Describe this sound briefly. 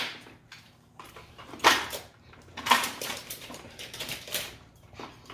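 Hard plastic toy track pieces being handled and snapped onto a plastic tower. A handful of sharp clicks and knocks.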